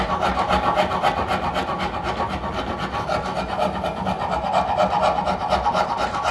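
Steel hand rasp scraping across a wooden table-leg blank in rapid short back-and-forth strokes, truing a hand-planed chamfer down to a marked line.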